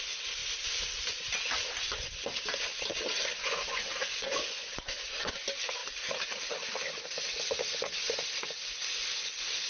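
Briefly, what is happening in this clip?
Garlic and chicken pieces sizzling in a stainless steel pot, with a metal ladle scraping and clinking against the pot as it stirs them.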